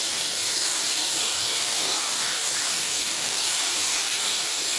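Steady, even hiss, strongest in the high range, with no distinct events.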